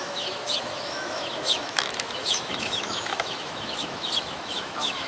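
Small birds chirping continually in quick short calls, with a sharp click about two seconds in.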